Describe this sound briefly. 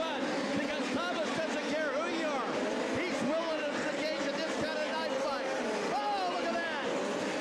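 A pack of four-cylinder midget race cars running hard on a dirt oval. Several engines sound at once, their pitch rising and falling over and over as they lift and get back on the throttle through the turns.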